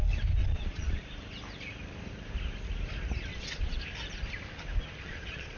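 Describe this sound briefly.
Small birds chirping and calling off and on in the background.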